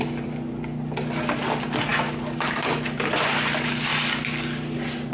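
Packaging crinkling and rustling as the wig is unwrapped and lifted out, in irregular crackly handling noises that start about one and a half seconds in and stop shortly before the end, over a steady low hum.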